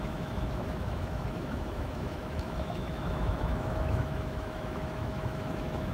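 Small boat under way on a lake: a steady rush of water and wind with a constant motor hum.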